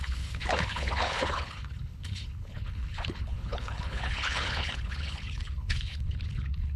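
Shallow water splashing and trickling in irregular surges, over a steady low rumble.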